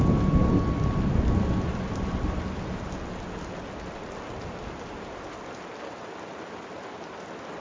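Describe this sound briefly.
Steady rain falling.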